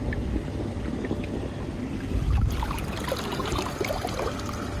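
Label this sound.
water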